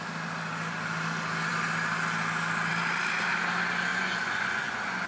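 A steady engine hum, like a motor vehicle running, swelling a little toward the middle and cutting off abruptly about four and a half seconds in.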